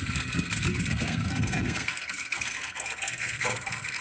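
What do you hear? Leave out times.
Engine of a small wooden river motorboat running steadily while the boat is under way.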